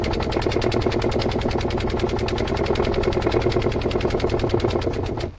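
Mamod Minor 1 single-cylinder toy steam engine running flat out with no speed control, giving a fast, even stream of exhaust puffs and mechanical clatter. It cuts off suddenly near the end.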